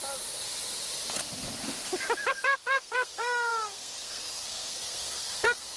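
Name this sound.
fountain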